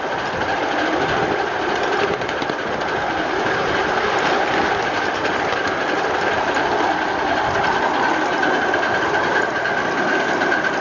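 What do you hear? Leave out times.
A 5-inch gauge live-steam model of a GNR Stirling Single locomotive running steadily along a ground-level track, heard from just behind it: a continuous running noise of the engine and wheels on the rails, with faint clicks.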